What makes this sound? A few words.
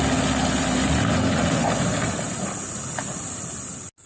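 pickup truck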